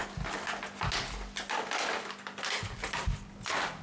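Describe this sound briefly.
Plastic blister packaging of a set of small stainless-steel cookie cutters being crinkled and torn open.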